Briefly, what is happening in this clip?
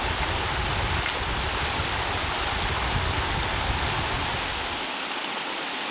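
Steady outdoor hiss of wind in the forest.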